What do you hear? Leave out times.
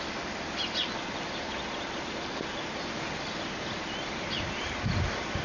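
Steady outdoor background noise with small birds chirping now and then in short, high notes.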